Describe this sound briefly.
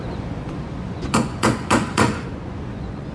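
A series of sharp knocks.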